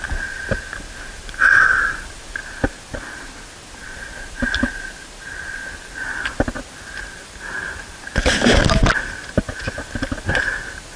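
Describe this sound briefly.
A climber scrambling over rock and scrub: scattered scuffs, knocks and contact noises from hands and feet on limestone and brush.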